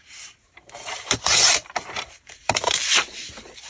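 Sliding-blade paper trimmer cutting a sheet of magazine paper. A sharp click and a short scraping run come a little after a second in, and a second click-and-scrape follows about three seconds in.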